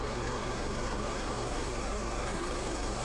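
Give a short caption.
Volkswagen Passat 2.0 diesel engine idling steadily, heard up close in the open engine bay. Freshly serviced, it runs smooth and even, "like a clock".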